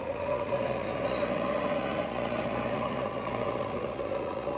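JCB backhoe loader's diesel engine running steadily as the front loader bucket scrapes and pushes loose soil.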